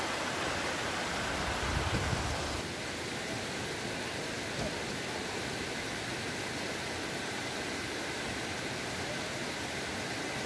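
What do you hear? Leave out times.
Shallow rocky stream rushing and splashing over boulders.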